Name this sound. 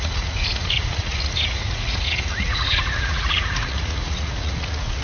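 bird call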